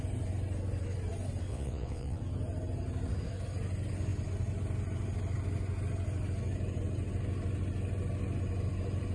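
An engine idling steadily, a low even hum. A higher steady tone in it drops away about three seconds in.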